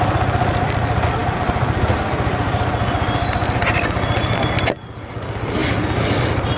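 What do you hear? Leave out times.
Motorcycle engine running at low revs as the bike rolls slowly forward.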